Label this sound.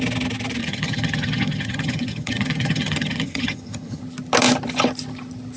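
colored pencil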